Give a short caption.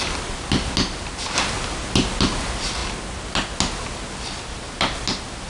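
Chest percussion on a person's back.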